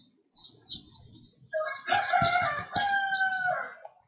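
A long pitched animal call, held in two steady parts with a short break between them, starting about two seconds in and lasting nearly two seconds.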